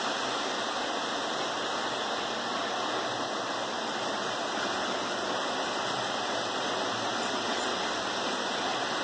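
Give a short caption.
Several three-rail O gauge model trains running together around a layout: a steady rumble and hiss of metal wheels rolling on tinplate track, without a clear rhythm.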